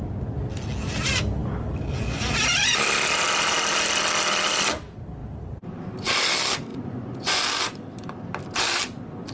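DeWalt cordless drill driving screws into a wooden table frame: a short burst, then a run of about two and a half seconds that rises in pitch as the motor spins up, then four short bursts.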